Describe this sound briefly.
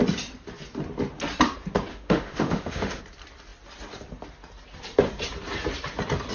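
Small cardboard boxes being handled and set down on a tile floor.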